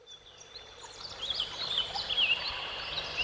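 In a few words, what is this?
birds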